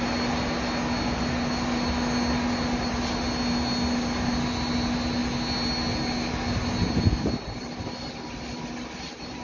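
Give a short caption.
Steady mechanical hum and low rumble of an underground metro station's ventilation machinery, with a constant droning tone.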